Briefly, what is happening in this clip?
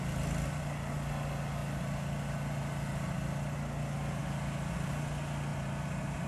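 Pressure washer engine running steadily, with the hiss of water spraying from the wand at low pressure.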